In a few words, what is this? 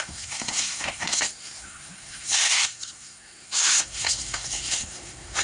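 machete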